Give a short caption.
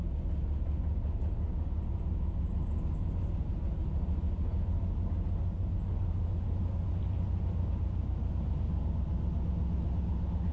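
Interior running noise of a Tyne & Wear Metrocar at speed: a steady low rumble of wheels on rails, with a faint steady hum above it.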